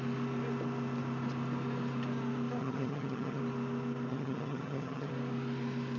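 Aircraft on the apron running with a steady, unchanging droning hum, a few fixed low tones over a light hiss, with faint scattered clicks of people moving about.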